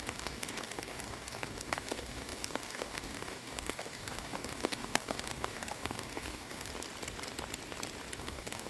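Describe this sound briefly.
Steady rain falling on pond water and wet grass, with many close, separate drop impacts.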